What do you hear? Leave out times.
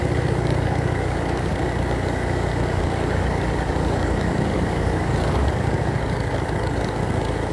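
A vehicle engine running steadily under way, with a continuous rush of road and wind noise.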